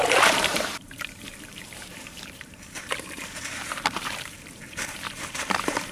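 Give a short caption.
Hands sloshing and squeezing gritty sand-cement slurry in a tub of water.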